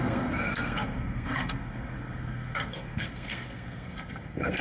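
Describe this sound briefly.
Scattered light metallic clicks and knocks from the hydraulic lift linkage of a Ferguson TEA20 tractor, as the parts are moved by hand inside the open lift housing.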